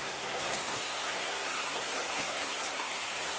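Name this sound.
creek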